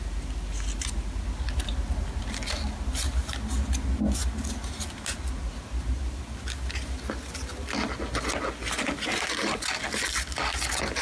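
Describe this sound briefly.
Origami paper rustling and crinkling as it is folded and tucked into place by hand.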